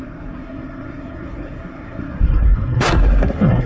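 A car crash recorded by a dashcam inside the car. Steady road noise gives way about two and a half seconds in to a heavy low thump, then a sharp loud crash about half a second later as something slams onto the car's hood. Loud impact noise carries on to the end, with another hit at the very end.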